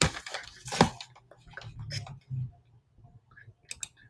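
Computer mouse clicks with some handling rustle: a sharp click about a second in, then a pair of quick clicks near the end, closing the PowerPoint slide show.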